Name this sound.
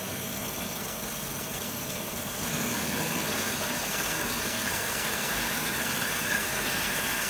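band saw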